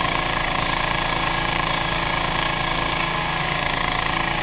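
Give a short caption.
Handheld gas torch burning steadily as its flame heats the bayonet's steel to colour it, giving a loud, even roar with a low flutter.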